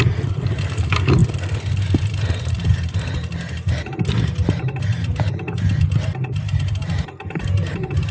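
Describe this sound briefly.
Cyclocross bike ridden hard over rough ground: a steady low rumble with many sharp clicks and rattles from the chain and drivetrain.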